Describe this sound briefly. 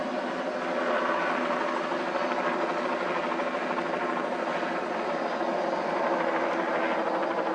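Helicopter flying low overhead: a steady, continuous drone of rotor and turbine, its pitch drifting slightly as it moves.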